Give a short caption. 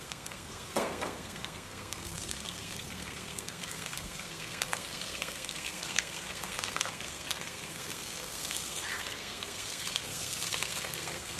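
Food sizzling in hot oil in a pan, a steady dense crackle, with a few louder knocks or scrapes of a utensil against the pan.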